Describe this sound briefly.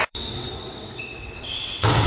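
Indoor volleyball rally: girls' shouted calls and ball hits echoing in a gym hall.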